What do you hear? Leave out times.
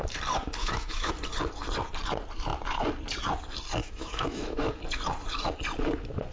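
Close-miked ice eating: a block of cola-dipped ice is bitten and chewed, making a dense, unbroken run of crisp crunches and cracks between the teeth.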